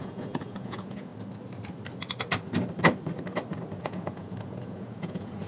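A screwdriver backing out the small screws that hold a 40 mm speaker driver in a plastic speaker housing: scattered light clicks and scrapes, with a quick run of louder clicks about two and a half seconds in.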